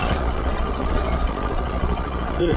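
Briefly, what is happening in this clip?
A motorbike engine running steadily at low speed, with road and wind noise, heard from a camera riding on the bike.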